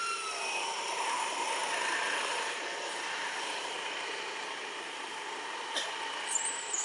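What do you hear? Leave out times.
A motor vehicle passing.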